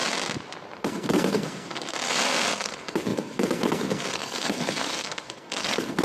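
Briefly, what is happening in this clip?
Aerial fireworks bursting in quick succession: a dense, unbroken run of bangs mixed with crackling.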